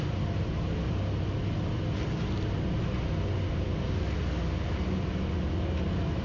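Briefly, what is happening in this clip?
Side-by-side UTV engine running at a steady pace as the machine drives along, heard from on board, with tyre noise over a wet gravel floor.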